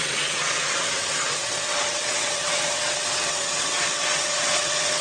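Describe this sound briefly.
Wet-vacuum motor of a steam cleaner-extractor running steadily with a high whine, and air hissing through the carpet nozzle as the wand is worked over the mat.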